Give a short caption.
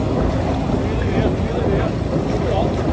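Low, steady engine drone of a motor cruiser passing close by on the river, with its wash on the water.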